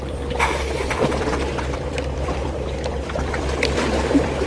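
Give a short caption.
Water lapping and trickling, with many small irregular splashes over a steady low hum.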